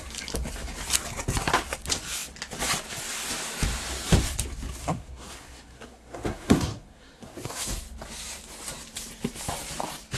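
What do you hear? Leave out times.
A cardboard shipping case being opened and unpacked: tearing, scraping and crinkling of cardboard.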